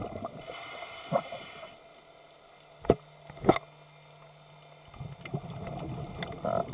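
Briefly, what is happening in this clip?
A scuba diver breathing through a regulator underwater.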